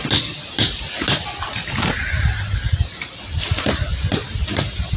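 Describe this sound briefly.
A rooster crowing.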